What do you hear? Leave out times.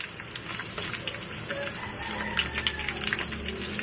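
Chicken nuggets sizzling in hot oil in a frying pan: a steady hiss full of quick pops and crackles.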